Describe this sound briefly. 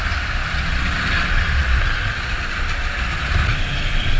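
A car driving slowly: a steady low engine and road rumble with wind hiss on a camera mounted on its roof.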